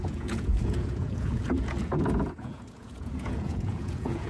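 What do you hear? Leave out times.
Gill net being hauled by hand into a small fishing boat: irregular knocks and thuds against the hull and rustling of the net, over a low steady rumble.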